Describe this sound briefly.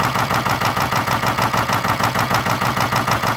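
Nikon D850 DSLR firing a continuous high-speed burst.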